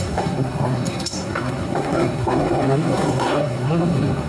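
Adjustable wrench clinking and scraping against a metal drain fitting at the bottom of a screw air compressor's oil pipe as the fitting is worked loose, with a sharp metallic clank at the start and another about a second later.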